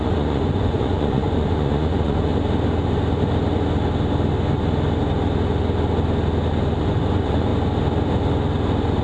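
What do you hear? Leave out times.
Robin DR400 180's four-cylinder Lycoming engine and propeller running steadily in cruise flight, heard from inside the cabin as a loud, even drone.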